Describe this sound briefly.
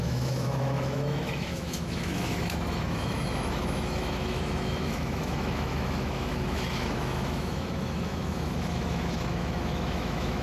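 Scania DC9-17 nine-litre five-cylinder diesel engine of a 2007 Scania CN270UB city bus running under way, heard from inside the passenger cabin with road noise. The engine's pitch shifts several times, and there are a few brief clicks from the cabin.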